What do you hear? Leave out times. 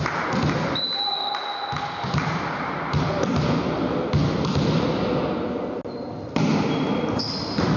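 Indoor volleyball play: a ball thudding and being struck repeatedly.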